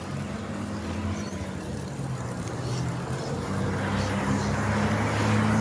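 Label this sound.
car engine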